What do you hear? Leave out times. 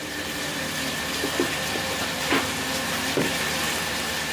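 Water spinach stir-frying in a metal wok: a steady sizzle.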